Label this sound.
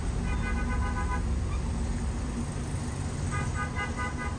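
vehicle horn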